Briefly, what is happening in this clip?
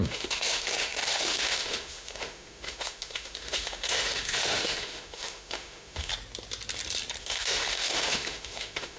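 Foil trading-card packs being torn open and crinkled by hand, a continuous run of short crackling rustles, with cards shuffled between them.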